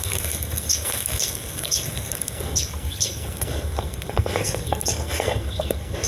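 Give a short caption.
Dry twigs and brush crackling and snapping.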